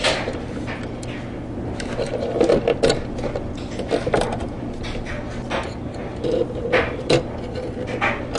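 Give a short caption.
Small metallic clicks and taps of wire and small steel wrench parts being handled and hung from steel rods over an electrolysis tub, irregular and scattered with a few sharper clicks.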